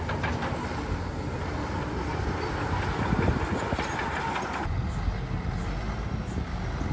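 Shantui DH17B2 crawler bulldozer working: its diesel engine runs steadily under a clanking rattle from the steel tracks. A higher hissing noise in the mix cuts off suddenly about four and a half seconds in.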